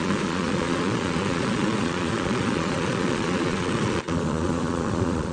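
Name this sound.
rushing water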